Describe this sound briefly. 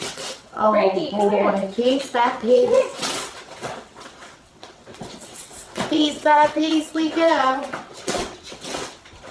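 A dog tearing at wrapping paper and nosing a gift box open.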